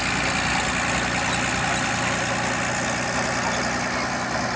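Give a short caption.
Vintage crawler bulldozer engine running steadily under load as the machine pushes earth with its blade.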